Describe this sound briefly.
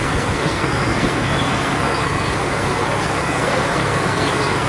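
Steady outdoor background noise, a rough low rumble with hiss above it, and no single clear source standing out.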